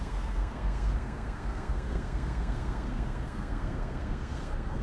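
Steady city road traffic: a continuous low rumble of passing cars and other vehicles on a busy street.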